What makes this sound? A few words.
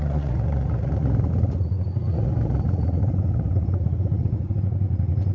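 motorcycle engine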